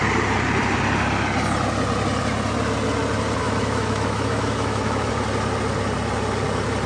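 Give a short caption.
Swaraj 855 tractor's diesel engine running steadily and loudly.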